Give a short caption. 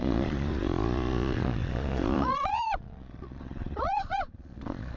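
Dirt bike engine running while the bike is ridden along a trail, the revs rising and falling with the throttle.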